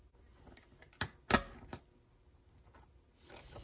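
Small bicycle derailleur parts handled by hand: a few sharp clicks and taps as a pulley and its bolt are fitted into the derailleur cage, the loudest about a second in, with soft handling rustle near the end.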